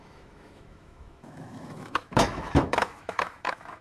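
Skateboard on concrete: a rising rolling noise, then a rapid run of sharp clacks and slaps of the board striking the ground, the loudest about two and a half seconds in.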